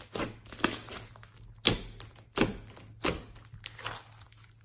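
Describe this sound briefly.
Hands kneading, poking and folding glossy slime mixed with foam beads and glitter: irregular sticky pops, clicks and crackles.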